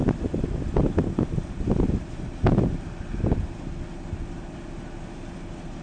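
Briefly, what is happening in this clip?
SU42 diesel locomotive's engine running with a steady low drone.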